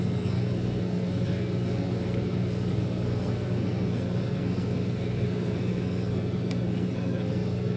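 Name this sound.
machine hum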